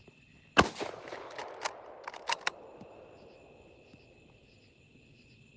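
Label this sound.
rifle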